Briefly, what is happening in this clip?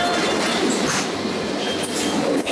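Steady background noise of a busy convenience store.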